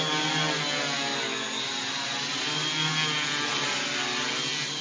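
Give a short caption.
Quadcopter's electric motors and propellers hovering, a steady multi-toned buzz whose pitch drifts up and down slightly as the motors correct to hold position.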